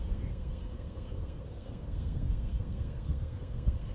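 Wind and road rumble on the microphone of a bicycle riding a paved path, with a faint steady hum and scattered faint high chirps.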